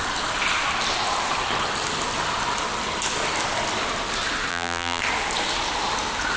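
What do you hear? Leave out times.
Water drops falling and dripping in a cave, a steady patter over a constant wash of water noise, with scattered sharper drips.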